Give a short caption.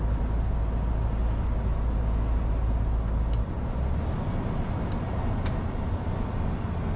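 MAN truck's diesel engine running under way with road noise, a steady low drone.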